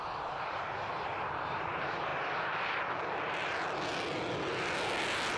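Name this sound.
jet aircraft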